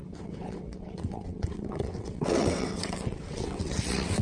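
Domestic cat purring close to the microphone while it rubs against a person, with rustling of fur and clothing from about halfway and a couple of soft thumps near the end.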